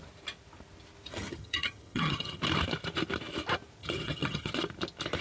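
Diffuser globe of a solar garden light being fitted and screwed onto its threaded base. A few faint clicks, then, from about two seconds in, scratchy scraping and rattling of the globe turning on the thread.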